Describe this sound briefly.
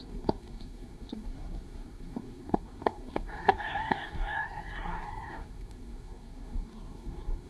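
Icelandic broody hen clucking in short, repeated low calls to her day-old chicks, the mother hen's call that shows them food, with the chicks' faint high peeps among them.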